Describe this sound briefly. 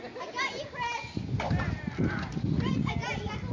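Children shouting and squealing as they play, with a couple of sharp knocks.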